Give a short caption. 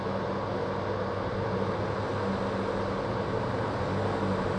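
Vehicle engine running steadily at a slow crawl, a constant low drone with a steady hum of road and water noise.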